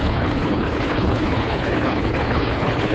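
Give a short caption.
Motorcycle riding at speed in fifth and sixth gear: a steady engine drone under heavy wind rush on the microphone.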